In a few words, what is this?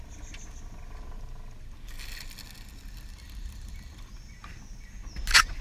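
boat handling noise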